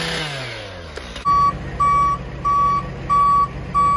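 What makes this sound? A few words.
power saw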